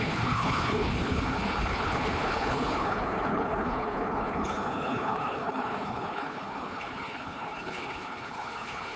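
Fountain water jets spraying and splashing down into the pool, a steady hissing rush of water. A low rumble joins just before the end.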